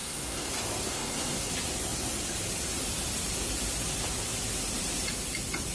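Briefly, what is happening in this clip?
Light metallic clicks and clinks as hands work the brake caliper bracket on a bare front hub.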